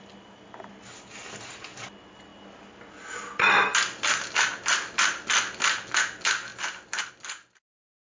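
Hand-twisted pepper mill grinding, with a quick run of crunching turns at about four a second for roughly four seconds before it cuts off to silence.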